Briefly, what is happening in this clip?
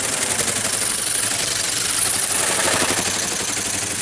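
A radio-controlled flapping-wing ornithopter's Turnigy 2211 brushless motor and reduction gearbox buzzing as it drives the wings.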